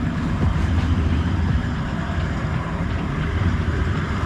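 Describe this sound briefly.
Toyota LandCruiser 70 Series four-wheel drive engine running at low revs, steady with small rises and falls as it crawls a wet, rocky off-road climb.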